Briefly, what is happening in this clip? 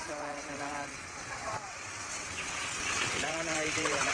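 Indistinct talking over the noise of a motor vehicle running close by on the road.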